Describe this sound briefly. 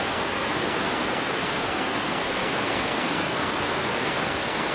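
Steady rush of water pouring over a reservoir dam spillway, flowing strongly.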